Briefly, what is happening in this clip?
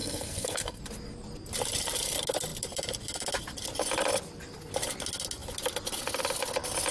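Cast-aluminium Yamaha Mio Sporty crankcase cover being handled and shifted on a wooden block: scattered metallic clanks and knocks.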